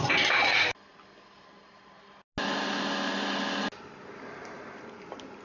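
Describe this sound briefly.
Wire whisk beating eggs and milk in a glass bowl.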